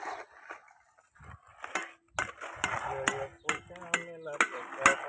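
Sharp clinking strikes of tools working stones. They are sparse at first, then come about twice a second from about one and a half seconds in.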